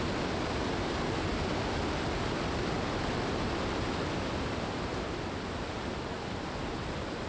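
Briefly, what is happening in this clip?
Rushing water of a tall waterfall, a loud steady roar.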